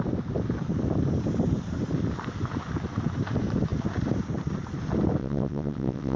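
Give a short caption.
Wind buffeting the microphone.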